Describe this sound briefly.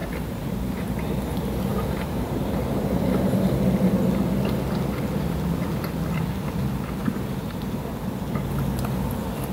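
A man chewing a mouthful of burger, faintly, over a steady low rumble inside a car cabin.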